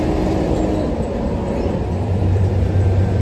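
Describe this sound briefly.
Cabin noise of a moving Hino AK8 bus: diesel engine and road rumble.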